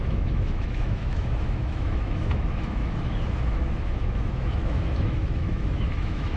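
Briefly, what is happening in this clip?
Steady low rumble of wind on a bicycle-mounted camera's microphone, with passing road traffic.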